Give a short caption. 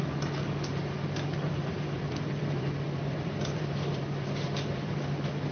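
Indesit IDC8T3 condenser tumble dryer running mid-cycle: a steady motor and fan hum with the rumble of the turning drum. A few short clicks and knocks now and then.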